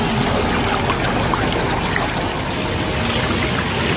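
Steady rushing and splashing of churning spa-pool water from the whirlpool jets.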